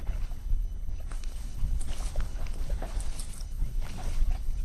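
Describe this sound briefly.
A rod-and-reel being cranked in against a hooked fish.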